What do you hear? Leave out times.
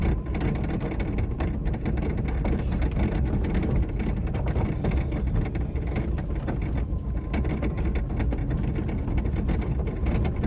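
A vehicle rolling slowly along an unpaved gravel lane: its tyres crackle steadily over grit and stones over a continuous low rumble.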